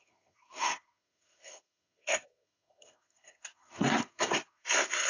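Small cardboard parts box handled and set down on a clutch pressure plate: a few brief scrapes and rustles, then a busier run of scraping in the last couple of seconds.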